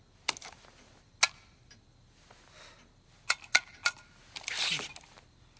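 Sharp clicks of a hand-held call button being pressed: two spaced clicks, then three in quick succession about three and a half seconds in. A brief rustle follows.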